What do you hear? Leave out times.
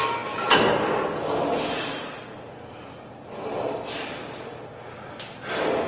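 Cable-tower weight machine.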